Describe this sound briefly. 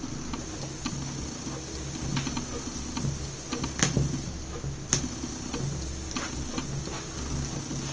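A burning ballerina slip-on shoe crackling and ticking softly as it burns.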